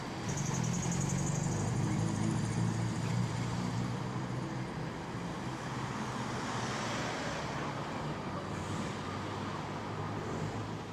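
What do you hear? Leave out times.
Melbourne E Class low-floor tram running past on a curve with a steady motor hum.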